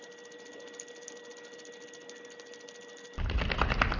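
Domestic cat lapping water from a running bathroom faucet: rapid soft ticking over a faint steady hum. About three and a half seconds in, a much louder noisy stretch takes over.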